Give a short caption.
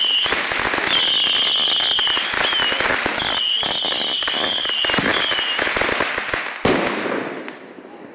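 A consumer firework cake firing shot after shot.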